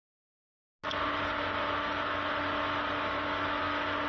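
Steady electrical hum and hiss with a few held tones from running HHO electrolysis equipment, a dry cell drawing about 21 amps through a PWM controller. It starts suddenly about a second in, after silence.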